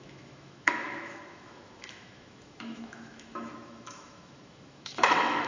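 A plastic ladle knocking against the sides of a metal cooking pot during stirring. There are a handful of sharp knocks that each ring briefly, and the loudest cluster comes near the end.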